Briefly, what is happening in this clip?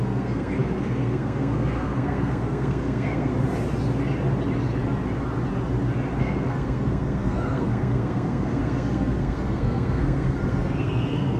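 New York City subway train running in the station, a steady loud rumble with a low hum.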